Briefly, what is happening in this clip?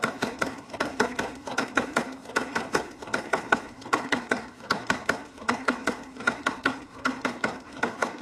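Graphic Whizard numbering machine running: a fast, even clatter of its feed and numbering mechanism in a steady repeating rhythm, over a steady hum.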